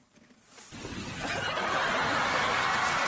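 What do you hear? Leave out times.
A man's shouted voice, a short hush.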